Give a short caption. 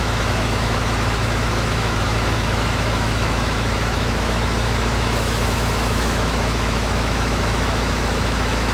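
Fire truck engine running at a steady speed with a constant low hum, driving its pump to feed the fire hoses.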